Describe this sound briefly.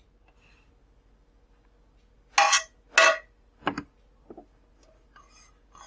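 Metal spoon scraping thick stew out of a pot into a plastic container.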